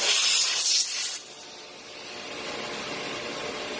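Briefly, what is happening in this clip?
CNC milling machine cutting a rotary-engine side housing.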